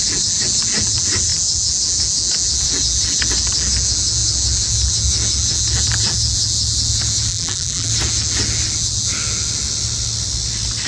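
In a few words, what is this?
insects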